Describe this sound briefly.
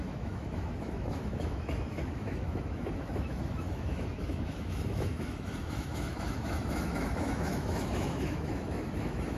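Freight train of autorack cars rolling past at close range: a steady rumble of steel wheels on the rails, with repeated clicking as the wheels pass.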